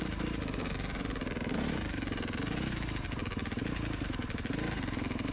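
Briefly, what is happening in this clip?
Dirt bike engine idling steadily.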